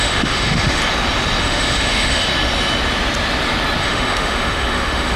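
Diesel locomotives of a Class 37 hauling four Class 20s running as the train pulls away: a steady low engine drone with a faint high whine over it. A couple of soft thumps come within the first second.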